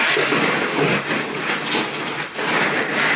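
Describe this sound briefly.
Clear plastic wrapping crinkling and cardboard scraping as a plastic-wrapped furniture piece is pulled out of a cardboard box, with uneven rustling throughout.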